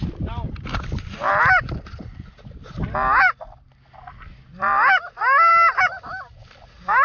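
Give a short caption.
Canada goose calls blown hard at close range: loud honks and clucks in bursts, ending in a fast string of rapid clucks, calling to geese working toward the decoys.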